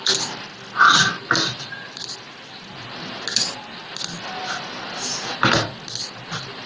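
Computer mouse and keyboard clicks: a few sharp, separate clicks at uneven intervals, the loudest about five and a half seconds in.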